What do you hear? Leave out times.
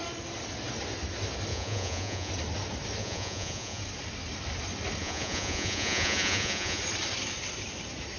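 TasRail freight train's container-laden flat wagons rolling past at close range: a continuous heavy rumble of wheels and bogies, with clicking over the rail joints.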